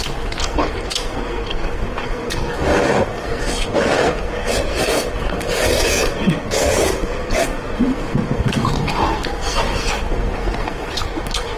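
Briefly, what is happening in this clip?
Close-miked eating: wet chewing and biting of braised pork intestine rings, with many small mouth clicks.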